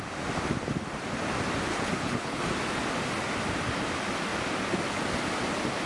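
Ocean surf breaking and washing up on a sandy beach, a steady rushing sound, with wind on the microphone.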